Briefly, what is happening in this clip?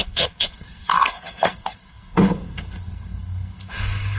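Hand-handling noises: a quick run of sharp clicks and taps.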